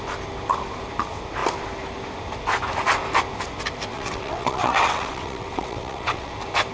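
Tennis rally on a clay court: a series of sharp racket-on-ball hits at irregular intervals, with lighter footsteps and a brief scuff of shoes on the clay about four and a half seconds in.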